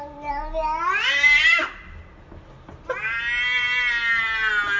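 Domestic cat yowling in two long, drawn-out meows. The first rises in pitch at its end. The second starts about a second after the first stops and is held for about three seconds, sagging slightly in pitch.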